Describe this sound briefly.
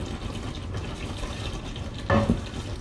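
Steady sizzle of food cooking in a frying pan.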